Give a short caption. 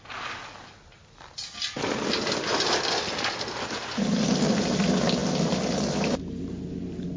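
Water sloshing as a wet hide is worked in a bucket.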